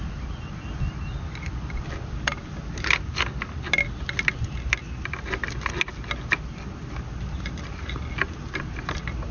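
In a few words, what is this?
hand tools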